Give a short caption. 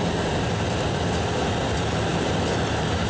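Bombardier Dash 8 Q400's Pratt & Whitney PW150A turboprop and six-bladed propeller, droning steadily on approach, heard inside the passenger cabin beside the propeller.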